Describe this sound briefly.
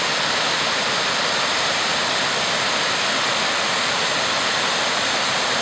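Waterfall cascading over stepped rock ledges into a pool: a loud, steady rush of falling water.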